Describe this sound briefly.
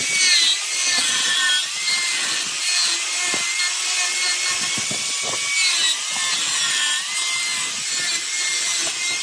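Hand-held angle grinder with an abrasive disc grinding into wood, a steady rasping hiss over the motor's whine, which drops in pitch each time the disc is pressed into the wood and climbs back as it eases off.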